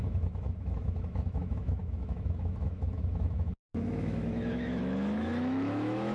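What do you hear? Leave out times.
A pickup truck's engine runs with a loud, rough low rumble.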